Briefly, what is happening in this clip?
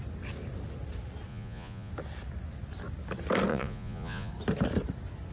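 Outdoor garden ambience: insects droning steadily at a high pitch over a low rumble.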